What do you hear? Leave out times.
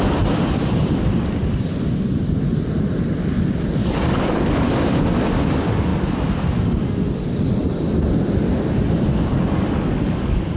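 Small sea waves breaking and washing up a pebbly sand shore in slow surges, with wind buffeting the microphone.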